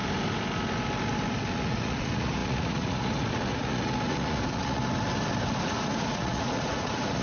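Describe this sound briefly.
New Holland 5620 tractor's diesel engine running steadily under load as it drives a New Hira straw reaper through the PTO, with the reaper's machinery running alongside it.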